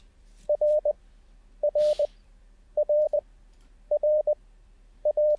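Morse code letter R, di-dah-dit, played over and over as a steady 600 Hz tone by the LCWO online Morse trainer at 20 wpm character speed. Each group is a short, a long and a short beep, and a group repeats a little faster than once a second.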